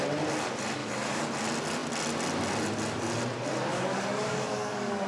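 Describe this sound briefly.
Demolition derby cars' engines revving hard at high throttle, the pitch climbing and dropping as they push and ram, with scattered knocks from the cars colliding.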